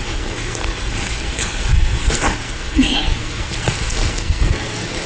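Footsteps over a dry forest floor of pine needles and twigs: scattered light crackles and snaps as someone walks up to a spot on the ground.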